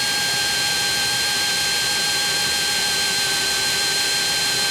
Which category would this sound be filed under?
Sound effects > Other mechanisms, engines, machines